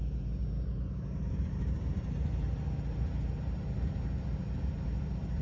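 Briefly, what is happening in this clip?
Slow-moving freight train rolling past: a steady low rumble.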